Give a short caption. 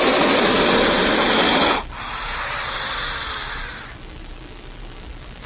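Cobra hissing.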